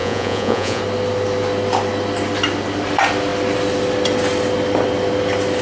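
A utensil stirring a minced chicken-liver mixture in a stainless steel bowl, with several short clinks against the metal, the sharpest about three seconds in. A steady electrical hum runs underneath.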